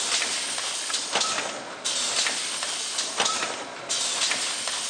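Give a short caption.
APH 01-2W horizontal doy-pack form-fill-seal machine running its cycle on zip-lock stand-up pouches.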